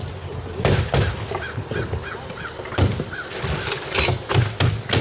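Sharp knocks on the bare wooden roof deck, two loud ones about half a second in and a quicker run of them near the end, while a bird calls faintly about five times in a row in between.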